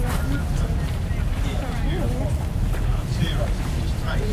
Riccarton Market, Christchurch, New Zealand - Sounds of the market
Zoom H4n, internal mics. Sound next to book stalls.